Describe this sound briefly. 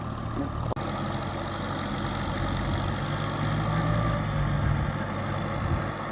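Farm tractor's diesel engine running under load as it drives a rear rotary tiller through a wet paddy field.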